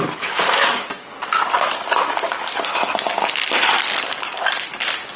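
Handling of cardboard packaging: a cardboard insert scraping and sliding out of its box, then a plastic bag around a power cord crinkling as it is gripped, in irregular rustles and small clicks.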